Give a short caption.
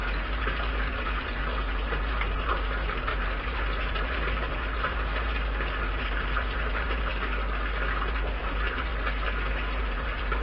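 Steady low electrical hum with an even hiss over it, the self-noise of a security camera's built-in microphone.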